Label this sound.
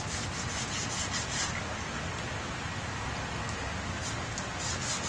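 sanding block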